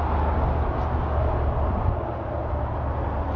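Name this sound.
locomotive lever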